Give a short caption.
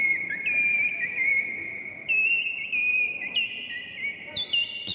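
Birdyman tongue whistle, a bird-call whistle held on the tongue with a plastic membrane, played in a run of high bird-like warbling: held notes broken by quick chirps and slides.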